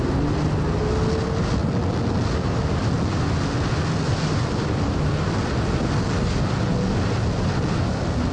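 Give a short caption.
Sea-Doo GTR jet ski running at full throttle at about 87 km/h. The engine and jet pump drone under heavy wind noise on the microphone.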